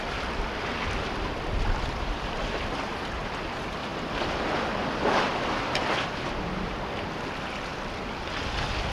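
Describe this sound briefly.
Small waves lapping and splashing against concrete tetrapods.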